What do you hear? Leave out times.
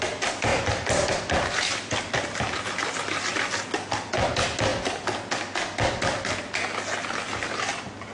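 Wire balloon whisk beating a runny mixture of melted butter, brown sugar and egg in a plastic bowl: a fast, continuous clicking and tapping of the wires against the bowl, pausing briefly a few times.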